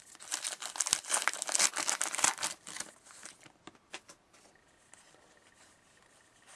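Hockey card pack wrapper being torn open and crinkled by hand: a dense crackling for about three seconds, trailing off into a few scattered crackles.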